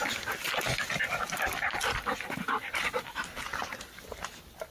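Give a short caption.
Belgian Malinois dog panting while walking down a stony mountain path.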